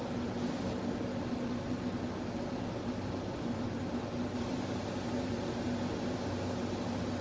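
Steady room hum and hiss, with a low droning note that holds unchanged throughout.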